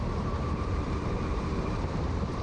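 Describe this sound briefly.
Sodi RT8 rental go-kart engine at racing speed, picked up by a camera mounted on the kart's chassis, its revs rising and falling repeatedly through the corners over a heavy low rumble.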